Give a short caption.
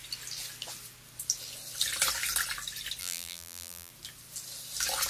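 Ear-licking mouth sounds close to the microphone.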